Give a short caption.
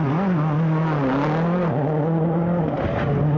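Ford Focus WRC rally car's turbocharged four-cylinder engine idling with a steady pitch.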